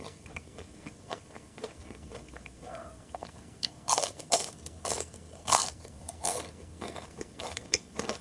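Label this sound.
chewing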